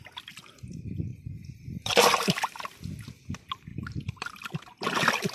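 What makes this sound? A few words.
water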